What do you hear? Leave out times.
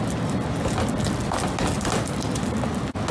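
A spatula stirring and scraping warm, sticky gyuhi (mochi) dough in a glass bowl, with irregular sharp taps and clicks against the glass, over a steady low hum.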